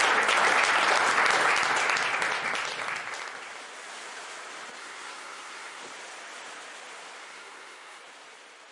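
Audience applauding. About three seconds in, the clapping gives way to a quieter steady wash of ocean surf that slowly fades.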